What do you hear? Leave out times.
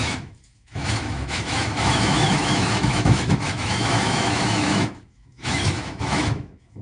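Power drill with a hole saw cutting through the sheet-metal roof of a school bus.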